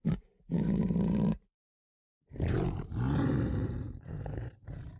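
Tiger roaring in several calls: a short one and a roar of about a second near the start, then after a pause a longer run of roars that trails off near the end.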